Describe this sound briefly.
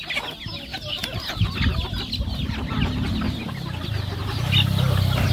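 A flock of free-range native chickens clucking, with chicks peeping, as they gather to feed.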